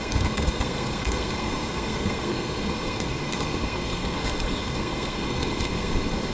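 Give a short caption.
Computer keyboard typing.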